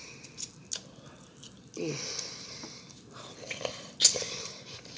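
Close-up eating sounds of chicken wings: chewing, biting meat off the bone and sucking sauce off fingers, with sharp mouth clicks and smacks, the loudest about four seconds in. A brief falling vocal sound comes about two seconds in.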